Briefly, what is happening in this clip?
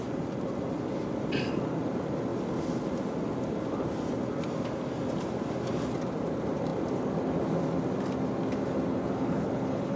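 Steady drone of a Toyota Tacoma pickup heard from inside the cab while driving: engine and tyres on a snow-packed road, with a few faint ticks and rattles.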